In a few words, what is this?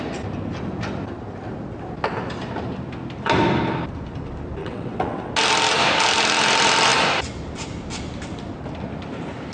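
power drill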